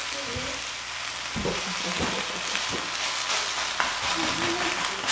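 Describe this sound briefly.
Kimchi pancake frying in plenty of oil on a round griddle, with a steady sizzle. A metal spatula scrapes and clicks against the griddle now and then as it works under the pancake.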